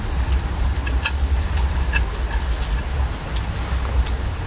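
Korean-style chive pancake sizzling in a frying pan on a portable gas stove, with a few sharp ticks from chopsticks knocking the pan. A low steady rumble runs underneath.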